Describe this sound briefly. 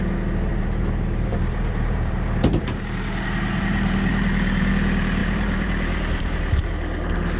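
An engine idling steadily, with a few short knocks and clicks over it.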